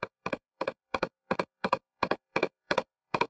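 A run of short clicks at the computer controls, about three a second. Each click is a quick double, like a press and release, with silence between, as the signal generator level is stepped up. The pink noise test signal itself is not heard.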